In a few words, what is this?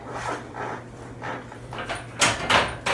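barbell setup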